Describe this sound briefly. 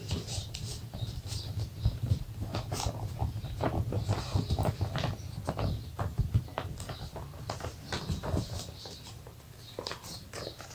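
Sheets of paper rustling, crinkling and being creased by hand as they are folded, with many small crackles and clicks.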